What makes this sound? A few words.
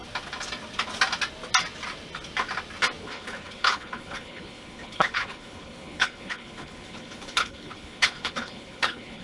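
drill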